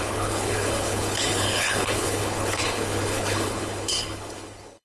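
About five light clinks and taps of a utensil and flatbread against a plate as cooked parathas are set down, over a steady low hum; the sound fades out near the end.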